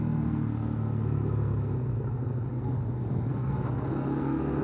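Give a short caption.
Onboard sound of a CW 140 pit bike's single-cylinder four-stroke engine being ridden hard on track, the engine note repeatedly rising under acceleration and dropping as the throttle is eased.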